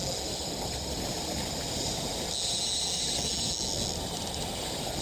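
Steady rush of wind and water noise on an open boat. A brighter, higher hiss comes in about two and a half seconds in and lasts a little over a second.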